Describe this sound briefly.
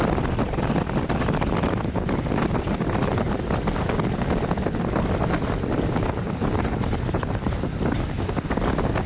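Loud, steady wind rumble buffeting a GoPro microphone on a moving Honda Forza 300 scooter, mixed with the scooter's running and road noise.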